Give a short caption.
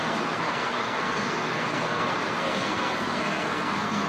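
Steady road noise of a car being driven along a highway, an even hum of tyres and engine with no sharp events.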